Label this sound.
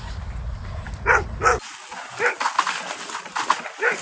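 dog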